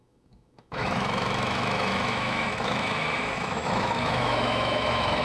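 Food processor motor switched on, running steadily as its shredding disc grates whole carrots pushed down the feed tube. It starts abruptly about a second in, just after a faint click.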